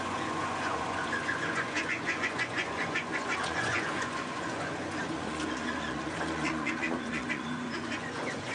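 Young mallard ducks and Canada geese calling: two runs of quick short quacking calls, one about one and a half seconds in and one about six and a half seconds in, over a steady low hum.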